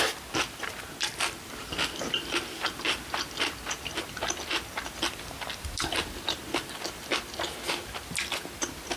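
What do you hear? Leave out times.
Close-miked eating of cold acorn jelly rice with kimchi and vegetables: a steady run of crunching and chewing clicks.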